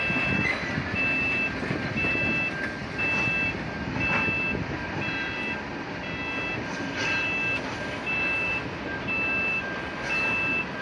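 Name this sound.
level crossing bell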